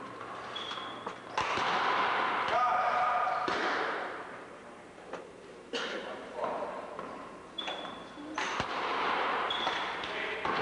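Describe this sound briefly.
One-wall handball rally: repeated sharp smacks of the rubber ball off players' hands, the wall and the wooden gym floor, heard in a large echoing hall with a few brief high squeaks among them.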